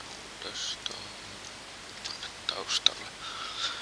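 A few soft mouse clicks close to a desk microphone, with faint breathing and mouth sounds between them.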